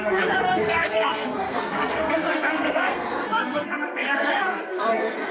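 Crowd chatter: many voices talking over one another at once, with no single voice standing out.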